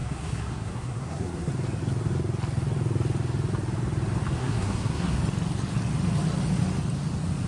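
A motor vehicle's engine running steadily, a low hum that grows a little louder about two seconds in.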